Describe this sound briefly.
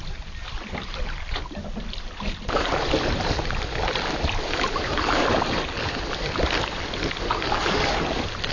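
Packraft being paddled on a lake: the double paddle's blades dipping and splashing with water dripping and lapping, over a steady low rumble of wind on the microphone.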